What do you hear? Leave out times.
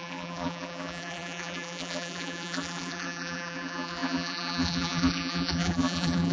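Radio-controlled model airplane's motor whining steadily in flight.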